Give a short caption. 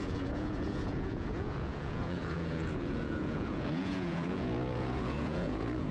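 TM Racing 250 motocross bike engine, heard from on the bike, revving hard as it is ridden around the track. Its pitch climbs and drops over and over as the rider opens and shuts the throttle and shifts.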